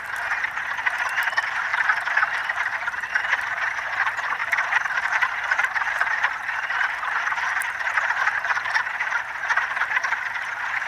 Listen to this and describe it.
Soundscapes > Nature
Frog chorussing in Ontario, Canada in pond April. Most of the noise is made by Wood Frogs (Lithobates sylvaticus or Rana sylvatica) but there are a few Spring Peepers also. When this recording was made (mid April) the Wood Frogs have come out of hibernation, and the males are swimming around the pond and calling for females.
Ontario, wood-frogs, frogs, spring, Field-recording, chorus, binaural, pond